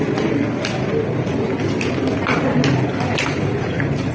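Footsteps of several people on a polished marble floor: shoes clicking sharply at an uneven pace, the loudest steps about halfway through.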